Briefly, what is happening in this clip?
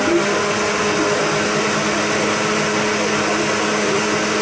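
Ninja HB150UK heated blender's motor running steadily as it blends hot butternut squash soup on its smooth-soup program.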